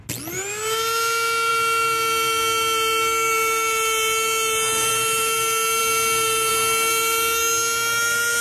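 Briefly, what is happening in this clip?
Oster blender's universal motor.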